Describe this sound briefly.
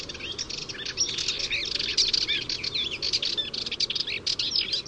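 Songbirds singing in a busy chorus of quick, high chirps and trills. It is made of separate recordings joined together.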